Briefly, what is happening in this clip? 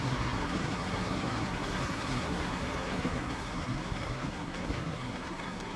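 Gas-powered straw bedding chopper running, its small engine (which the owner thinks is an 8-horse Honda) driving the chopper through a double V-belt while it chops straw: a steady engine hum under a dense whirring rush.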